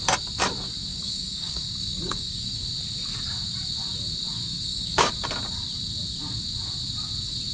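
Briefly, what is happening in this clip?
Steady, high-pitched chorus of insects in the woods.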